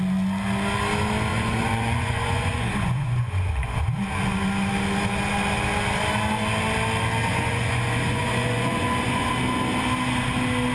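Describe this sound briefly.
Sport motorcycle engine running hard at high road speed, its pitch drifting slowly up and down.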